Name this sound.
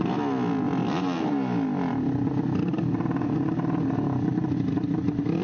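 motorcycle engine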